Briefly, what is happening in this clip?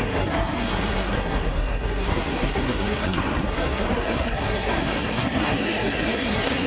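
Freight cars of a long mixed freight train, gondolas and tank cars, rolling past: a steady rumble and clatter of steel wheels on rail, with faint thin high tones above it.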